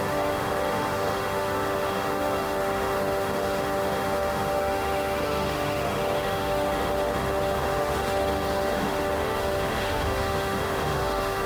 Chernobyl nuclear plant, Ukraine - Monster rumor
The rumor just in front of Lénine reactor.
zoom h4, shoeps RTF
16 May 2008